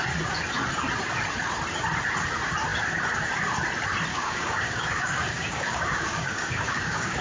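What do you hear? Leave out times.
Steady rain.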